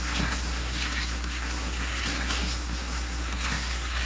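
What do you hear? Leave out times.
Pool water trickling and lapping, with small irregular splashes and drips as raccoons drink and dip their paws at the water's edge. A steady low hum runs underneath.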